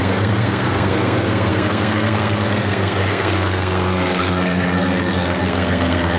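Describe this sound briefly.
Diesel tractor engine running at full throttle under heavy load, straining against another tractor chained to it. Its pitch swells up and drops back several times.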